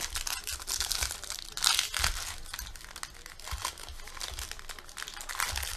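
Foil trading-card pack crinkling and tearing as it is handled and ripped open by hand: a dense run of small crackles, loudest about one and a half seconds in.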